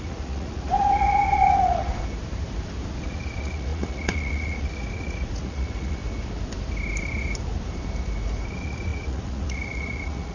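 Night ambience of crickets chirping in short repeated bursts, with one owl hoot about a second in: a single held note that drops at its end and is the loudest sound. A single sharp crack of the campfire comes about four seconds in.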